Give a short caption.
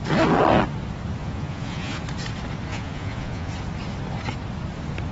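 A knife being handled and drawn from its leather sheath.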